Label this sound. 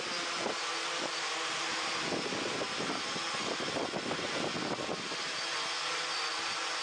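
quadcopter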